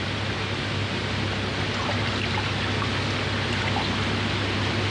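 Steady rush of water with a low hum under it, and a few small splashes and drips as a koi is held and turned by hand in a shallow bowl of water.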